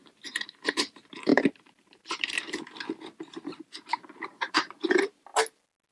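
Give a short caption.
Clear plastic toy packaging crinkling and crackling as a doll is pulled out of its plastic tube and unwrapped from its plastic sleeve. A run of short, sharp crackles.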